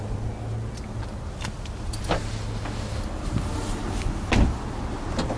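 A 2007 Cadillac CTS's rear door shutting with one loud slam about four and a half seconds in, after a few light clicks of handling. A low steady hum runs under the first three seconds.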